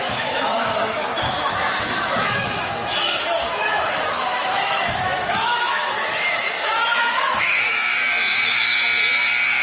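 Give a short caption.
Live basketball game in a large, echoing gym: a ball bounces on the hardwood court among spectators' voices.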